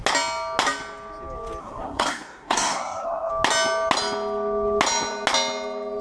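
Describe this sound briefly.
Ten revolver shots in quick pairs, each followed at once by the ringing of a hit steel target. The ringing tones carry on and overlap between shots.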